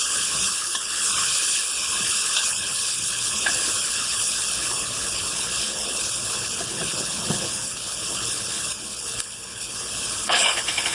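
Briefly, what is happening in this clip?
Mocotó and seasonings frying in an open pressure cooker: a steady high sizzling hiss, with a few knocks and scrapes of a wooden spoon against the pot.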